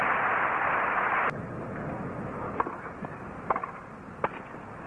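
Crowd applauding, cut off suddenly about one and a half seconds in. Then a tennis rally: a few sharp pops of the ball struck off rackets.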